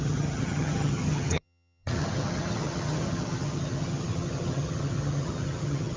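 Steady, loud outdoor background noise with a low hum under it, broken by a half-second drop to complete silence about one and a half seconds in, where the recording is cut.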